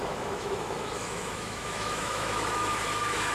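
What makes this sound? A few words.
road traffic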